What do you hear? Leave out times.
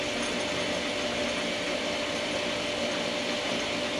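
Small benchtop metal lathe running steadily while facing a part, its cross slide fed by a cordless drill on the handle.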